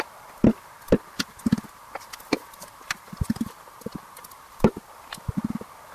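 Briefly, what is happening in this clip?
Sparse wooden knocks and soft taps of a long thin wooden rolling pin (oklava) against a wooden worktable as thin baklava dough sheets are rolled onto it and handled, four sharper knocks standing out among the quieter taps, over a faint steady hum.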